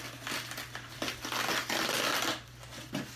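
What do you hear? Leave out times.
Cardboard box being opened by hand.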